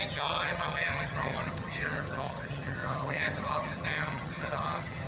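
A person speaking almost without pause, over a steady low background rumble.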